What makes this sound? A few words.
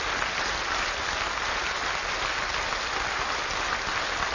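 audience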